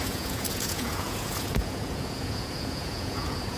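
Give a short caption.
Steady high insect trilling throughout.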